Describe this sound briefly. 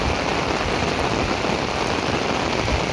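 Steady rain falling on flooded, waterlogged ground and pavement.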